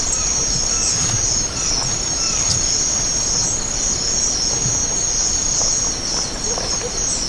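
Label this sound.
cricket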